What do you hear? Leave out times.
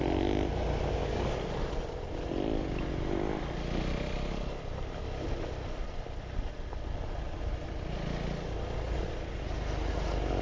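KTM 390 Adventure's single-cylinder engine running under way on a gravel road.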